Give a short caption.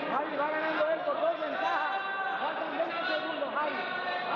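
Several people's voices talking and calling out at once, overlapping, with no single clear speaker.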